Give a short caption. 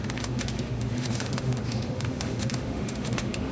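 Plastic food packaging crinkling and crackling as it is handled close by: a quick run of sharp clicks and rustles over a steady low hum.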